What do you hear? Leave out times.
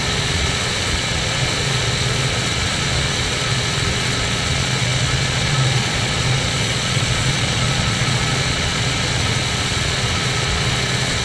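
Cirrus SR22's six-cylinder Continental engine and propeller droning steadily in flight, with a constant hiss of rushing air.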